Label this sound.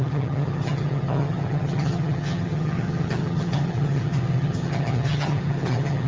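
band saw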